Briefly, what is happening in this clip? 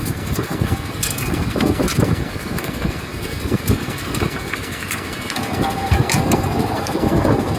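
Steady low machinery rumble, like an engine running nearby, with scattered knocks and clanks as an aluminium step ladder is climbed down.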